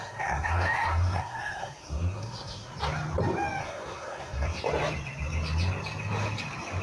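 A rooster crowing with chickens clucking, and one sharp knock about three seconds in.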